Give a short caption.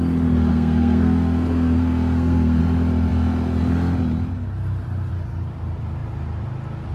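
ATV engine running steadily, heard from on board as it climbs a grassy hillside.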